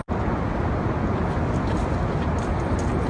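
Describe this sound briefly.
A steady rushing background noise.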